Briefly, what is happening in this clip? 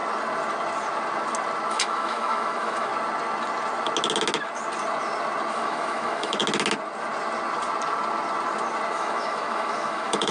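Wooden carving mallet striking a carving chisel to stab the outline of a relief carving into a wooden gunstock. There are about eight sharp knocks, scattered and some in quick succession, over a steady background hum.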